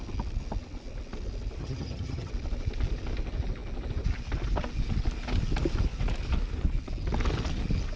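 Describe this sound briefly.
Mountain bike riding down a wet downhill trail: a steady wind rumble on the microphone with frequent clicks, knocks and rattles from the bike and its tyres over the rough ground.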